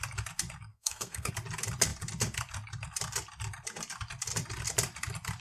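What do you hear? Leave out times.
Typing on a computer keyboard in quick runs of keystrokes, broken by short pauses.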